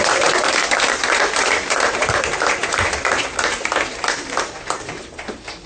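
A group of people clapping, the applause thinning out and fading away over several seconds until only a few scattered claps remain near the end.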